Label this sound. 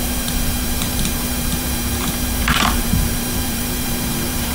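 keyboard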